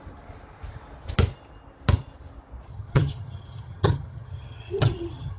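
A basketball being bounced on the ground about six times, roughly once a second.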